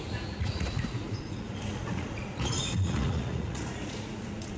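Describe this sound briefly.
Volleyball rally on an indoor wooden court: hands striking the ball in a string of sharp slaps, sneakers squeaking on the floor, and the sounds ringing in a large hall.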